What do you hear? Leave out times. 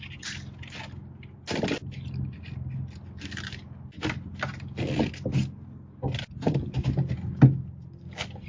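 Electrical tape being pulled off the roll and wrapped around a battery cable end, with irregular scrapes, rustles and clicks as hands handle the cables and fittings.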